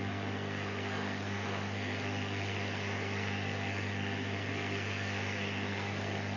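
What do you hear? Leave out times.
Hot-air rework station blowing steadily on a phone circuit board to melt the solder holding a shield cage: an even, quiet airflow noise over a low electrical hum.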